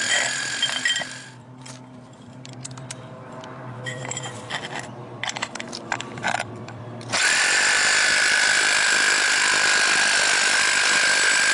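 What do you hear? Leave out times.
Cordless impact driver running a bolt into the untapped mounting holes of a mower blade spindle housing, so the bolt cuts its own threads.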